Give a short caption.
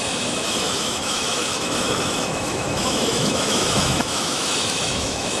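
Machine noise of a battery-pack laser welding station: a steady hiss.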